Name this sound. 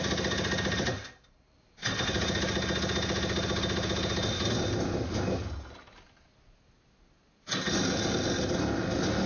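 jet ski engine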